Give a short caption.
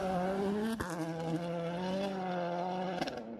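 M-Sport Ford Fiesta WRC rally car driven flat out on snow, its turbocharged four-cylinder engine revving hard, the pitch climbing and dropping back with each gear change.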